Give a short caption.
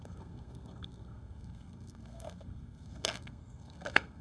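A dog chewing raw pork ribs.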